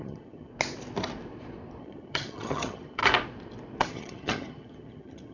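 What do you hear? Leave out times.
LEGO wheels with rubber tyres being pressed onto the axle pins of a small plastic LEGO vehicle, making a string of sharp, irregularly spaced plastic clicks and taps.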